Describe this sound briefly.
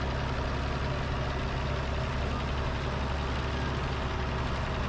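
International Harvester 1256 tractor's diesel engine running steadily.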